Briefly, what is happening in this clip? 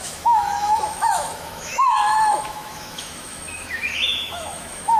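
Coral-billed ground cuckoo calling.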